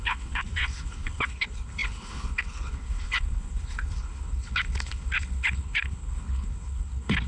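Birds calling: a quick run of short, sharp calls, about five a second, then scattered calls, with another quick cluster about four and a half seconds in. A steady low rumble runs underneath.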